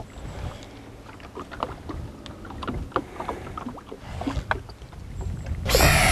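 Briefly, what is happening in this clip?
Low wind rumble on the microphone with scattered small clicks and knocks from the boat.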